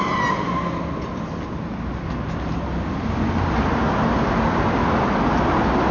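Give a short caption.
Fire engines on blue lights: a heavy truck's diesel engine and tyre noise swell and fade as one drives past.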